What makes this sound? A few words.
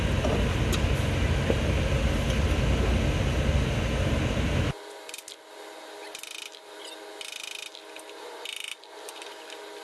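hammer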